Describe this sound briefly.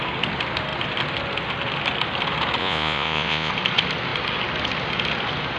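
Model train of passenger coaches rolling past on its track: a steady running rumble with many small rapid clicks from the wheels on the rails.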